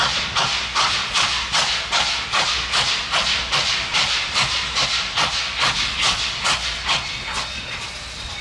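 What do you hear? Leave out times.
Norfolk & Western 611, a J-class 4-8-4 steam locomotive, working a train.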